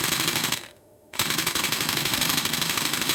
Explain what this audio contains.
Machine gun #1 (Pie's War Sounds)
The sound of a fast-firing submachine gun, made using a motorized electric piston. Pew pew pew pew pew!